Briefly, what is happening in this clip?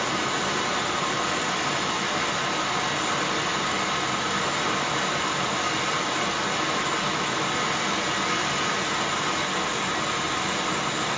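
Gas-and-air brazing torch and its fans running together as one loud, steady, unbroken noise while the torch heats mild steel to brazing temperature.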